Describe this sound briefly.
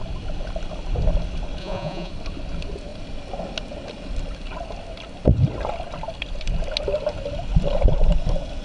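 Underwater sound picked up by a camera in its waterproof housing: muffled sloshing and gurgling of water with a low rumble and scattered knocks.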